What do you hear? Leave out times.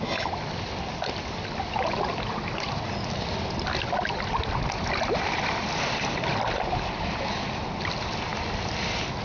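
Open canoe being paddled on a fast-flowing river: paddle strokes splashing and water lapping and trickling along the hull, with irregular light knocks and drips.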